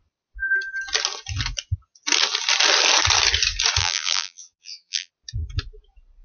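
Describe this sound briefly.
A long paper store receipt rustling and crinkling as it is unrolled and handled, in three bursts.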